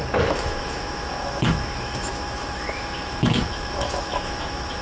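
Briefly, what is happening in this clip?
Pancake coil being switched on and off under a hanging magnet: about seven sharp, irregular knocks, some in quick pairs, as the coil jumps up toward the magnet and drops back onto the metal can.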